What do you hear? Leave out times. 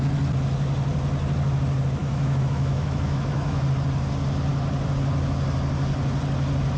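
CLAAS combine harvester running steadily under load while cutting and threshing grain: a deep, even engine hum over the rushing noise of the header and threshing machinery.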